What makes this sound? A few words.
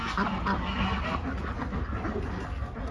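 duck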